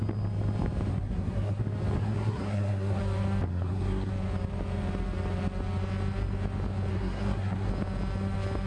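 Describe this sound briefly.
DJI Phantom quadcopter's four propellers and motors running in flight, heard close up from the camera it carries: a loud, steady buzzing whose pitch wavers up and down as the motors change speed to manoeuvre.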